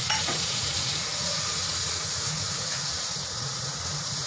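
Chopped tomatoes and boiled vegetables sizzling steadily in butter and oil on a hot tawa griddle, with a light click near the start and a low hum underneath.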